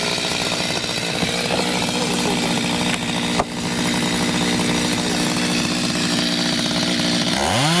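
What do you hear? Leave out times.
Chainsaw cutting through wooden piles.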